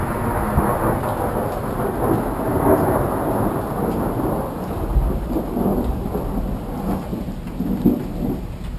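Thunder rolling, starting suddenly and rumbling on for about nine seconds as it slowly fades, over falling rain.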